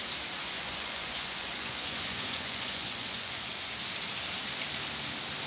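Moderate to heavy rain from a passing cumulonimbus shower, falling steadily as an even hiss with no let-up.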